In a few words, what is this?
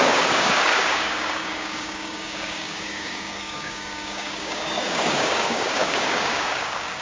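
sea waves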